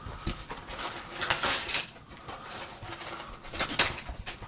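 A cardboard box flap being opened and plastic bags of small plastic building bricks rustling and clattering as they are pulled out onto a table: irregular crinkles and clicks, with sharper clatters about two seconds in and about four seconds in.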